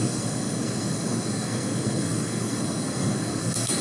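Room tone: a steady low hum with faint hiss, broken by two quick faint clicks near the end.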